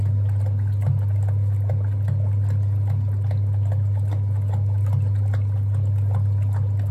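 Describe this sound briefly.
1961 Hoover Keymatic 3224 front-loading washing machine running a wash, with a steady low motor hum and water and laundry sloshing in the turning drum.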